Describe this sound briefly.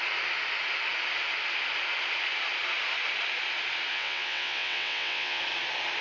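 Boeing 737's CFM56 turbofan engines running at taxi idle as the jet rolls by close up: a steady, even hiss-like whine.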